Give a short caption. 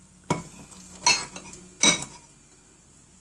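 Metal spoon clinking and scraping against a ceramic bowl while scooping up sticky oat-and-buckwheat flake cookie mixture: four sharp clinks.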